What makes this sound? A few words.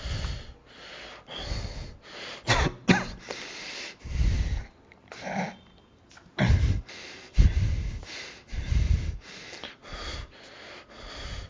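breathing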